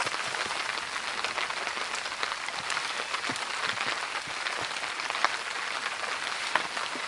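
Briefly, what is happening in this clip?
Heavy rain falling on a tarp shelter.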